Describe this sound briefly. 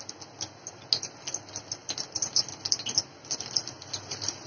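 Besan-battered capsicum rings deep-frying in hot refined oil in a steel kadai: the batter crackling and popping.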